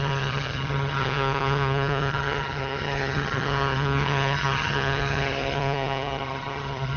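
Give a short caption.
John Deere 648R zero-turn mower's engine running steadily under load with its deck blades spinning.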